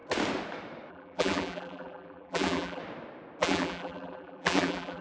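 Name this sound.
rifle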